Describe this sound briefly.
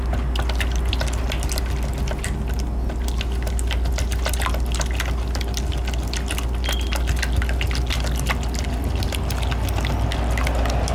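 A whisk beating a mayonnaise dressing in a stainless steel bowl: quick, irregular clicks of the whisk against the metal over a wet stirring sound.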